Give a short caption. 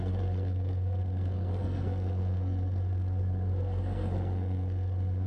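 Turboprop airliner's engines and propellers at takeoff power, heard inside the cabin during the takeoff roll and climb-out.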